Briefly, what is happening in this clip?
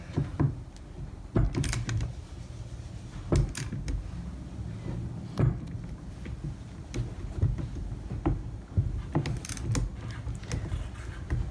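Torque wrench ratchet clicking, with metal tools clinking and knocking in scattered, irregular clicks, as a 19 mm socket tightens the clutch nut of a TM KZ kart engine to 80 newton metres. A low steady hum sits underneath.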